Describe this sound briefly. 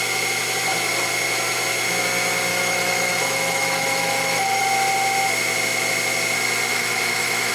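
Sherline CNC mill cutting Delrin while its rotary axis turns with the other axes: a steady high whine.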